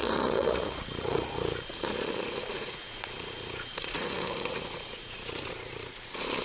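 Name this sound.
cat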